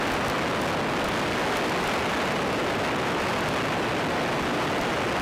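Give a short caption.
Microlight trike in flight: its engine and propeller run with a steady, loud drone, mixed with wind noise on the microphone, level and unchanging throughout.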